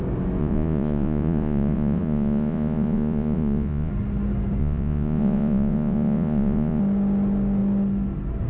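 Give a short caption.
Volkswagen Golf GTI TCR's turbocharged four-cylinder engine pulling hard at high revs, heard from inside the car.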